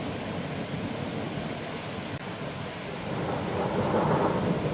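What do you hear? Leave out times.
Thunderstorm at night: steady rain hiss under rolling thunder.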